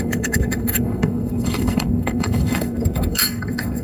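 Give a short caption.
Small metallic clicks and scraping as a Zippo lighter's steel insert is worked with a small tool and handled in its case.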